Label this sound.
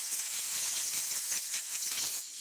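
spray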